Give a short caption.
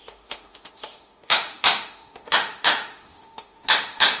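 Farrier's hammer tapping horseshoe nails into a hoof: three runs of sharp strikes, each building to harder blows.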